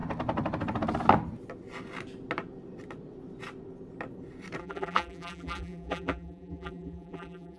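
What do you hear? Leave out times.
Metalworking in a workshop.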